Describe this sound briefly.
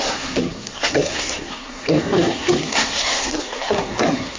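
Small rowboat being rowed: oars swishing and splashing through the water and knocking in their oarlocks.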